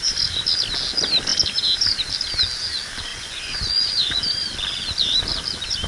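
A songbird singing a rapid, continuous run of high chirps and warbling notes, over a low background rumble.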